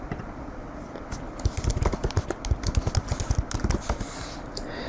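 Computer keyboard typing: a quick run of keystrokes lasting about two and a half seconds, entering an administrator password.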